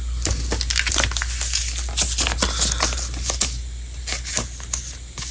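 Plastic crinkling and scraping as a trading card is handled and slid into a clear plastic sleeve: a dense run of small crackles that thins out toward the end.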